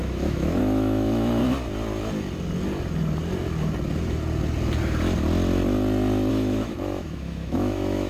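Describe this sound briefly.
Yamaha 250F four-stroke single-cylinder dirt bike engine under hard riding, revs repeatedly rising and falling as the throttle is worked and gears change.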